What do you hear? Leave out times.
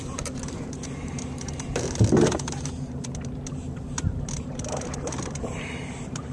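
Water splashing and trickling around a small fishing boat.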